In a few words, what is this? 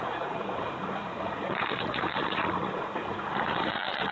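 plastic sachet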